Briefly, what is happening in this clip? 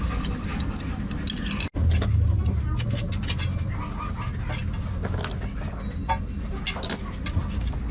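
Light metallic clicks and the jangle of a small chain as the scale's parts, chain and hook are handled and fitted with pliers.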